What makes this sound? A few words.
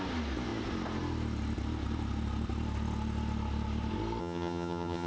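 UTV engine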